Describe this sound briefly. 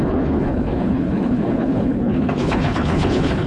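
Kumba, a Bolliger & Mabillard steel looping roller coaster, heard from aboard the train mid-ride: a loud, steady rush of wind over the camera and the rumble of the train on the track.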